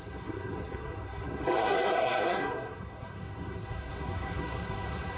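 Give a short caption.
Indiana Rail Road freight locomotive's multi-note air horn sounding for a grade crossing.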